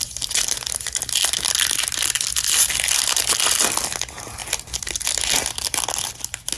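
A foil Panini Prizm trading-card pack wrapper being torn open and crinkled in the hands: a dense crackle of sharp crinkles, loudest in the middle.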